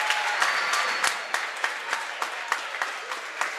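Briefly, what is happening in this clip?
Spectators clapping and applauding a goal, many irregular sharp claps.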